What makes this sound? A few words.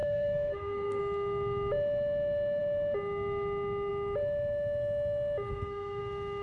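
level crossing alarm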